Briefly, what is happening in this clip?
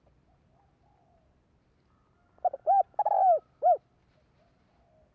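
Spotted dove cooing.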